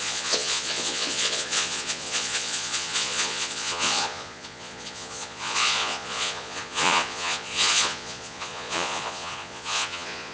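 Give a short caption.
Brushing and wiping over the cast-iron cylinder head of a Vortec 8.1.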